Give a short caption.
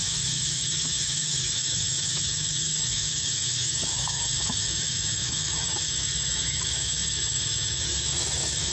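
Steady, high-pitched insect chorus in forest over a low, constant rumble.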